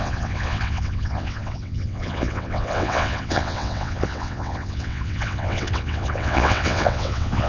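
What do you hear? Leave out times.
Water splashing and trickling as a gold pan is dipped into shallow pond water and poured over dug earth on a carpet sluice mat, washing the soil for gold.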